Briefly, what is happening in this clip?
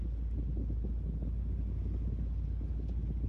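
Wind buffeting the microphone in uneven gusts over a steady low rumble.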